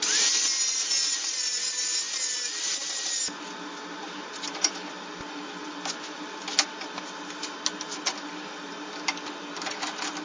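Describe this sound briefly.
Bosch angle grinder with a cut-off disc cutting sheet metal, a loud hissing scream whose pitch wavers as the disc bites.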